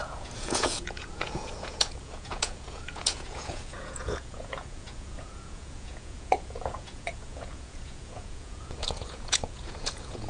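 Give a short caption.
A person eating rice and curry by hand, close to the microphone: steady chewing with many short, sharp crunches and mouth clicks scattered throughout.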